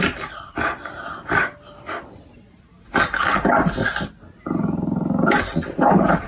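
French bulldog snorting and grunting in short irregular bursts with its face pressed into a bedsheet, rooting at the fabric; past the middle comes a longer buzzing grunt lasting about a second.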